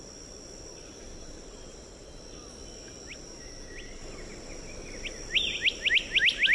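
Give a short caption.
Black-headed whistler singing: four phrases of quick repeated whistled notes that speed up, three of them ending in a loud, sharp upswept 'wik'.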